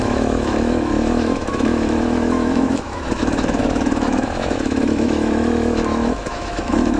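KTM 250 EXC TPI two-stroke dirt bike engine being ridden on and off the throttle, pulling in stretches of a second or two, each broken by a brief drop in revs; the drops come about four times.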